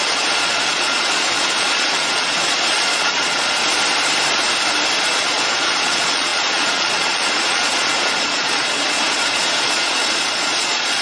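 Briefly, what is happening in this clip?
Three-piece food can body-making line and its can conveyors running: a steady machine drone with several high, even whining tones over it.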